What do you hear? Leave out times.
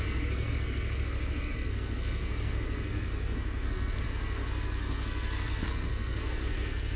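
KTM 1290 Super Adventure R's V-twin engine running steadily at idle and low speed, a constant low engine note with no change in revs.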